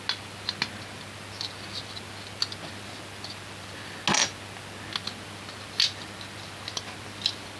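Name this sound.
plastic bricks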